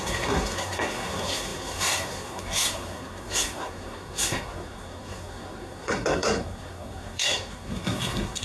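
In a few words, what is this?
frying pan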